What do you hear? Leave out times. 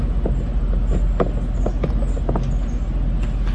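Metal grill parts being handled.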